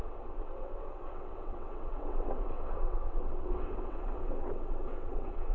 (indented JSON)
{
  "title": "Antalgė, Lithuania, sculpture Travelling Pot Making Machine",
  "date": "2020-07-24 16:30:00",
  "description": "Open air sculpture park in Antalge village. There is a large exposition of metal sculptures and instaliations. Now you can visit and listen art. Multichannel recording using geophone, contact mics, elecytomagnetic antenna Ether.",
  "latitude": "55.48",
  "longitude": "25.49",
  "altitude": "164",
  "timezone": "Europe/Vilnius"
}